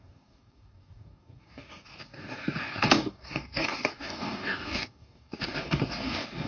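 Handling noise: rough scraping and rubbing in several bursts as the recording device is moved and handled close to the boots, loudest about three seconds in.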